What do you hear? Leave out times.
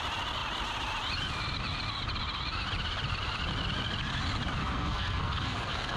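Electric drivetrain of a Vaterra Twin Hammers RC rock racer whining, the pitch wavering up and down as the throttle changes, heard from a camera on the car over a rough low rumble as the chassis bounces over dirt.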